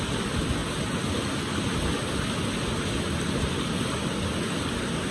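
River water rushing steadily over and between boulders in shallow rapids.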